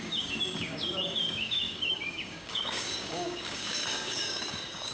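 A songbird singing a run of short, repeated, falling notes over steady outdoor noise, with people's voices coming in partway through.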